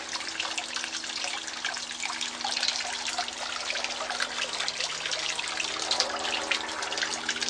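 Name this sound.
pond water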